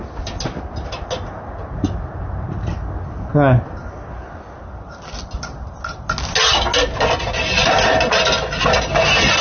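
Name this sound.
metal wire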